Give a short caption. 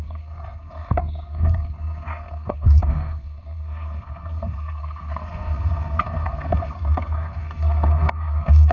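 Wind buffeting the microphone in gusts, over water washing along the hull of a Lightning sailing dinghy under sail, with a few sharp knocks from crew and gear.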